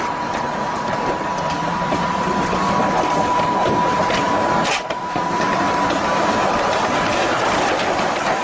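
Tracked armoured vehicle climbing a trailer ramp: engine running and steel tracks clattering, with a steady high whine, slowly growing louder. A sharp crack about four and a half seconds in.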